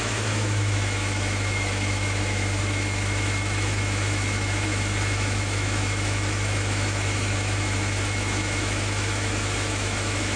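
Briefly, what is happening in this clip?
Subaru EJ25 2.5-litre flat-four engine idling steadily, just after being started to warm up and bleed a freshly refilled cooling system. A thin, steady high whine runs above the engine.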